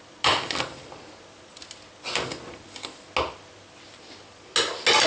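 A metal tablespoon clinks against a porcelain bowl a few times as sugar is spooned in. About four and a half seconds in there is a louder clatter as the spoon is set down, and a brief voice follows.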